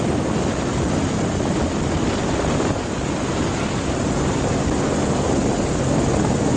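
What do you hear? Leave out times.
Turbine helicopter running on the ground close by with its rotor turning: a steady, loud rush of rotor noise with a high, even turbine whine.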